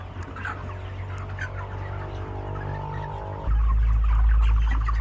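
A large flock of broiler chickens, many overlapping short chirps and clucks. About three and a half seconds in, a steady low rumble comes in and becomes the loudest sound.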